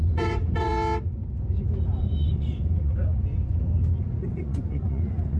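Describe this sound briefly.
Inside the cab of a Volvo multi-axle bus: the engine and road noise drone steadily at speed.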